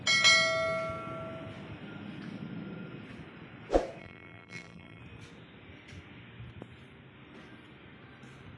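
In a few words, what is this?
metal clang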